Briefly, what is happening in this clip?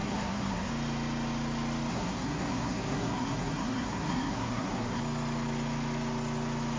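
Frontier OS27 bandsaw mill's small petrol engine running steadily at speed as its band blade cuts through a spruce log.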